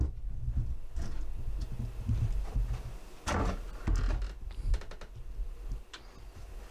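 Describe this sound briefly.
Wooden boards and offcuts being handled and set down on a workbench: several hard knocks and clatters.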